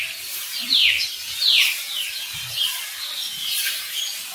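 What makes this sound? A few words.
bird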